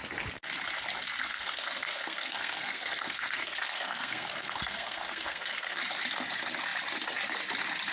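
Steady rush of running water, with a brief dropout just under half a second in.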